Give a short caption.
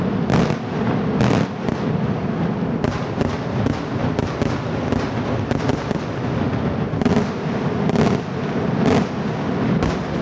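Daytime fireworks display.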